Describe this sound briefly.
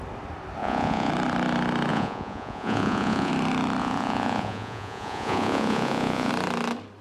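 Heavy diesel truck engine running under load.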